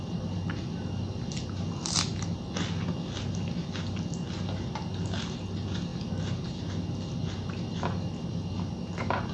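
Close-up chewing and wet mouth clicks of a person eating rice by hand, with scattered short smacks, the loudest about one and a half seconds in, over a steady low hum.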